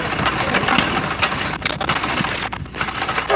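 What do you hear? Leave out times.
Crackling, skipping noise of a badly worn 16mm magnetic film soundtrack, full of irregular clicks and dropouts.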